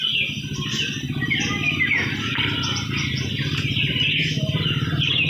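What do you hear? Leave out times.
Small birds chirping and twittering continuously, many short rapid calls, over a steady low hum.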